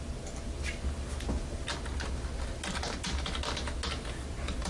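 Typing on a computer keyboard: scattered key clicks, most of them in the second half.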